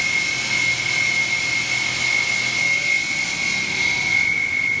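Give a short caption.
OMC-DDQ CNC stone profiling machine's water-cooled diamond saw blade cutting through a stone slab: a loud, steady high-pitched whine over a constant hiss of grinding and spraying water.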